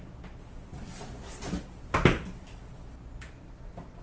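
Hands handling trading cards and their packs: a soft rustle, then a single sharp tap about two seconds in, with a few faint ticks afterwards.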